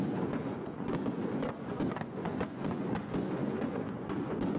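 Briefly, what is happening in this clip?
Professional fireworks barrage.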